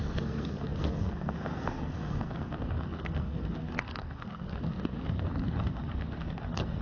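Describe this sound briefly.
Steady rain pattering on a waterproof jacket close to the microphone.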